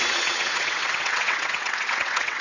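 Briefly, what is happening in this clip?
Studio audience applauding, a dense steady patter of many hands clapping.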